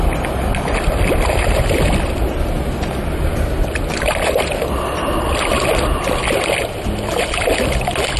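Hooked sea-run cutthroat trout splashing at the water's surface as it is played in on a fly line, several separate splashes over a steady low rumble.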